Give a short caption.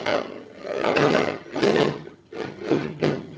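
A sheet-steel replacement nose panel for a 1965 Corvair knocking and scraping against the car's front body as it is hung and pushed into place, in a run of irregular clanks, some of them ringing briefly.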